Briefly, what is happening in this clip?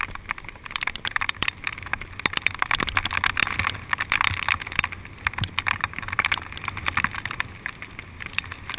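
Bicycle rolling along a wet paved path, heard from a bike-mounted camera: a steady hiss of tyres and spray on the wet surface with frequent irregular sharp ticks and knocks.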